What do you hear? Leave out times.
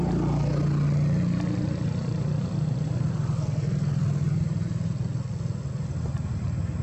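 Motor vehicle engine running with a continuous low hum, swelling and easing a few times.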